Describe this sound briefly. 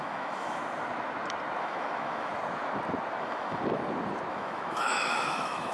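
A steady outdoor rush of distant traffic noise.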